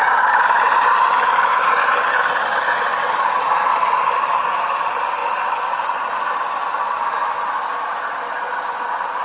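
Model train running past: the locomotive's engine sound with the wheels rattling on the track, growing slowly fainter as the train moves away.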